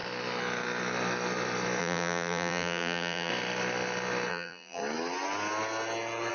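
Electric blower motor running steadily at speed, blowing through a hose. About four and a half seconds in it drops out for a moment, then spins back up with a rising whine that levels off.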